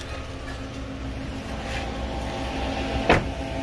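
Mitsubishi Triton pickup door shut once with a single sharp thump about three seconds in, over a steady low hum.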